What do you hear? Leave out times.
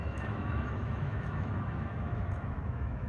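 Steady low rumble of outdoor urban background noise, with faint, slightly wavering whining tones above it.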